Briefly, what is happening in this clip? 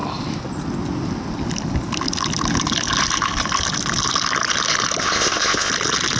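Water pouring or gushing steadily.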